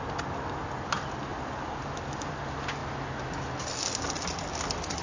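Light clicks and rattles of ribs being turned over on a smoker's wire rack, over a steady low hum. A higher hiss joins about three and a half seconds in.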